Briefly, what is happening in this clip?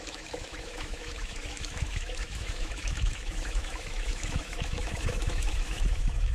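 Spring water pouring over a small chute into a shallow pool: a steady splashing trickle.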